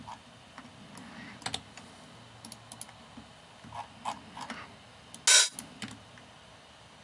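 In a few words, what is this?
computer mouse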